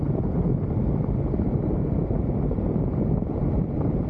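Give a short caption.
Triumph Tiger motorcycle riding at a steady pace: the engine runs under a steady rush of wind on the microphone, with no change in speed.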